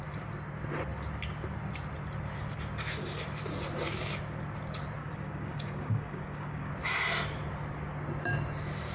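Eating by hand: quiet chewing, squishy mouth noises and small clicks, with two short breathy hisses around the middle and shortly before the end, and one sharp click near the end, over a steady low hum.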